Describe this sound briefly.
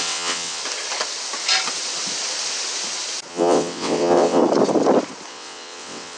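A person running outdoors with a handheld camera: footsteps and clothing rustling against the microphone.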